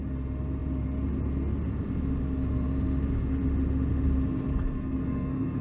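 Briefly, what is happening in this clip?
Bobcat E42 mini excavator's diesel engine running steadily while the arm and bucket move concrete chunks, heard from inside the closed cab.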